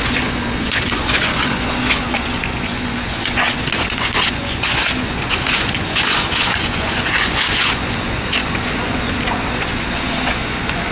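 A goat chewing and tearing a sheet of paper: irregular crackling and crinkling, busiest in the middle and dying out near the end.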